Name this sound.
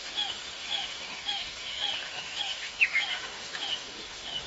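bird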